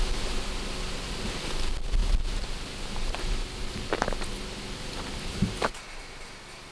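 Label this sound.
farm animals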